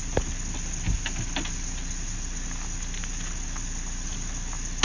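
Light knocks and clatter of a dog crate in an SUV's cargo area as a dog is loaded into it, over a steady high hiss, then one loud sharp bang about five seconds in.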